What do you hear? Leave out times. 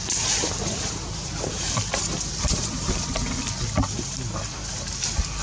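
Leaves rustling and twigs snapping in surges as macaques climb and shift among tree branches, with scattered sharp clicks and faint animal calls.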